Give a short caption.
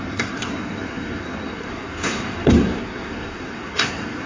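Metal spoon beating dahi (curd) in a stainless-steel tumbler.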